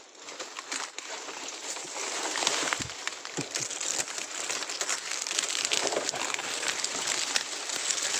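Dry bamboo leaves and brush rustling and crackling as someone pushes through the undergrowth, a dense run of small crackles that grows louder about one and a half seconds in, with a couple of low thuds in the middle.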